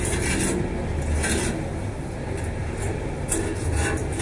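Short bouts of scraping and rubbing from hands working at a wrought-iron balcony railing, three brief bouts near the start, about one and a half seconds in, and near the end, over a steady low rumble.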